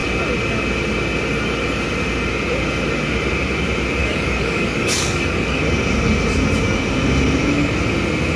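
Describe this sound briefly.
MAZ 216.066 articulated city bus driving, heard from inside the passenger cabin.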